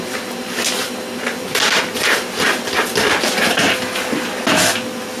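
Handling noise from a gaffer-taped plastic drinks bottle, its cap and plastic tubing: a string of separate light clicks and knocks at irregular moments as the valve-fitted cap is unscrewed and taken off.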